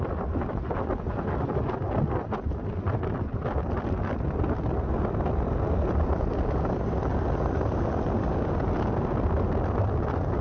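Wind buffeting the microphone of a camera outside a moving car's window, over steady low road and tyre noise from the car at highway speed.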